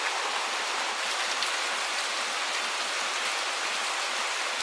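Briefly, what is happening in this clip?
Steady autumn rain falling on garden leaves and puddled ground: an even hiss with a few louder single drops.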